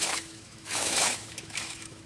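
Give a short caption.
Leaf rake dragged in quick strokes through dead leaves, grass clippings and sticks, a run of short scraping rustles, with a few sharp knocks.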